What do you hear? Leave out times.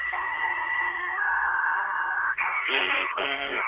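Dial-up modem handshake sounds.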